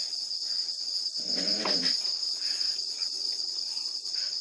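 Crickets trilling steadily in the background, a continuous high-pitched pulsing chirr. A short vocal sound from a man's voice comes about two seconds in.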